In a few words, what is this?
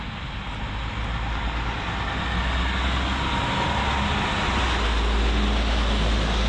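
vehicle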